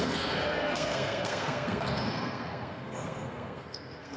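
Basketball game play on an indoor court: the ball bouncing off the floor amid players' movement, with several short high squeaks, echoing in a large hall.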